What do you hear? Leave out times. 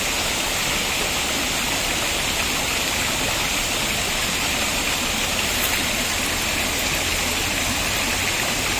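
Steady rush of running water, an unbroken hiss of a flowing stream.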